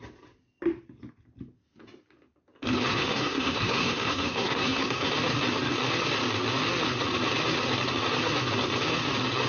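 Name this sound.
blender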